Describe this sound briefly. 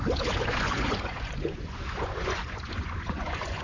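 Double-bladed kayak paddle strokes splashing in calm water as the kayak pulls away.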